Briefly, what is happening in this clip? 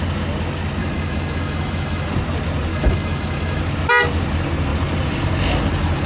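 Vehicle engine idling with a steady low rumble.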